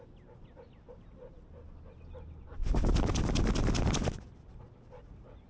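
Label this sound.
dog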